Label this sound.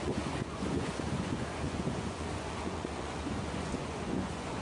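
train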